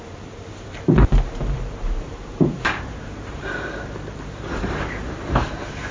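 A few separate knocks and thumps of a person moving about on a sofa and getting up, the loudest about a second in.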